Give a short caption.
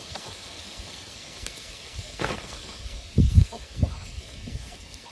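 Hands digging and sifting through loose garden soil for potatoes: soft scraping and rustling with irregular dull thumps.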